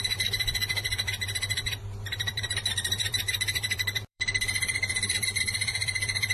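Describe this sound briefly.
Blue-eared barbet (takur tenggeret) calling.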